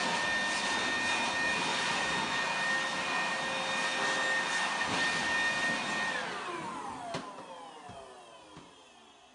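Corded electric leaf blower running at full speed, blowing dust off refrigerator coils: a steady whine over rushing air. It is switched off about six seconds in and winds down, its whine falling in pitch as it fades.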